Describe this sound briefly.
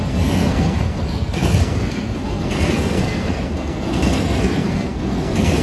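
Double-stack intermodal freight train's container well cars rolling past at steady speed.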